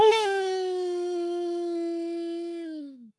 Animal Dog Hound Howl 01
Animal Dog Hound Howl
Animal, Dog, Hound, Howl